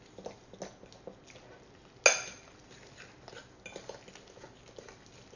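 A fork stirring a thick, creamy dip mixture in a ceramic casserole dish, with soft scrapes and small clicks against the dish. One louder, ringing clink comes about two seconds in.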